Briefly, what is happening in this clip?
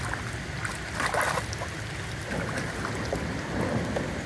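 Double-bladed paddle splashing and dripping as an inflatable raft is paddled in over a steady background hiss. The splashes get louder as the raft closes in.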